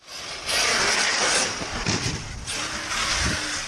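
ARRMA Kraton 1/5-scale 8S RC truck being driven and jumped: a noisy run with a sharp knock about a second in and low thuds at about two and three and a half seconds in.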